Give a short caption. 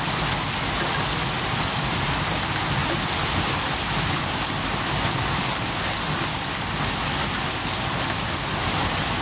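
Heavy hail pelting paving and a garden: a dense, steady patter of countless hailstones striking the ground.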